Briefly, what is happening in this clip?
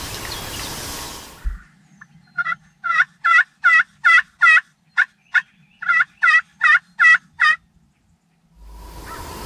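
Hen-turkey yelps worked on a slate (pot) call with a striker.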